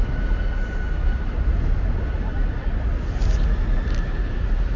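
Outdoor city ambience made up of a steady low rumble, with a faint thin steady tone above it.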